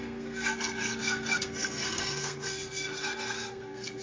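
Wire whisk scraping round the bottom of a pan in quick, repeated strokes, stirring a thickening milk gravy.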